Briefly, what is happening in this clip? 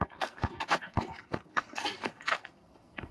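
Irregular sharp hits and scrapes of one-on-one basketball on an outdoor asphalt court: a basketball bouncing on the asphalt and sneakers scuffing as the players move.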